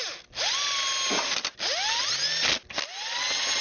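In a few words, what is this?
cordless driver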